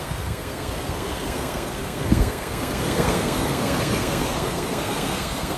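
Sea water rushing and churning along the hull of a moving ship, mixed with wind on the microphone. There is a low thump about two and a half seconds in, and the rush swells a second later.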